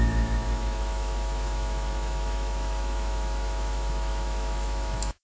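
The last notes of a Russian chanson ballad die away within the first second, leaving a steady low hum with hiss that cuts off abruptly to silence near the end.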